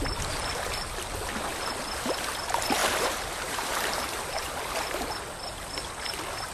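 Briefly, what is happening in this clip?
Water lapping and splashing around a small boat under way, swelling louder a few times. A faint, high, evenly repeating ticking runs underneath.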